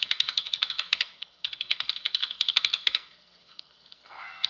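Fast typing on a computer keyboard: two quick runs of keystrokes over the first three seconds, a pause, then another run of keystrokes near the end.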